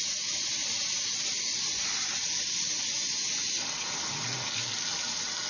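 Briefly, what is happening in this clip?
Kitchen faucet running into a stainless steel sink while a whole gutted pompano is rinsed under the stream, water splashing over the fish and hands.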